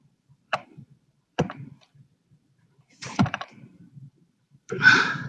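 Sharp clicks and taps from a laptop being worked, a single click about half a second in and another soon after, then a quick cluster of taps. Near the end comes a louder, brief rustling noise.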